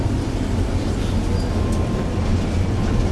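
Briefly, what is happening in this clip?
Steady low hum of a supermarket's background noise, with a few faint clicks and knocks.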